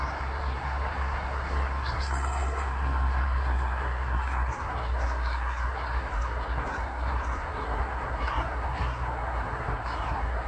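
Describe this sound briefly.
Birds calling over a steady outdoor hiss and low rumble.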